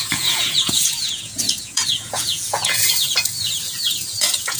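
Birds chirping, a quick steady run of short falling chirps, with a few sharp clicks about one and a half seconds in and again near the end.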